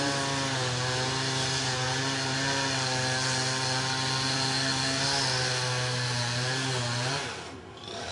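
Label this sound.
chainsaw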